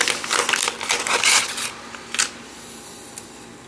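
Wax-paper wrapper of a 1988 Topps baseball card pack crinkling and tearing as it is opened and the cards are pulled out: a quick run of short rustles that dies away about halfway through.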